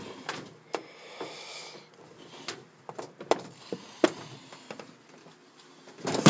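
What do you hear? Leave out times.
Handling noise from the covered camera: rustling and scraping with scattered knocks and thumps at irregular intervals.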